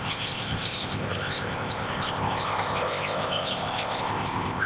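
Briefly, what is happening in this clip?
A pot of water boiling over a small wood fire, a steady dense crackling and bubbling.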